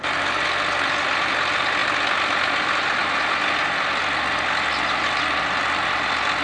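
Massey Ferguson 1035 DI tractor's diesel engine running steadily at close range. It comes in abruptly a moment in, replacing a quieter engine sound.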